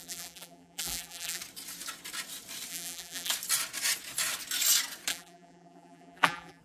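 Aluminium foil rustling and crinkling, with metal clinks, as a heavy steel pipe wrench is handled in it on a wooden cutting board. Near the end there is one sharp knock as the wrench is set down on the board.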